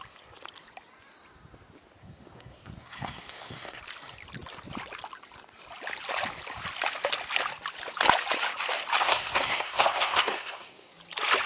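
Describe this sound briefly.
Perforated stainless steel sand scoop being shaken and rinsed in shallow water: water splashing and sloshing as it drains through the holes.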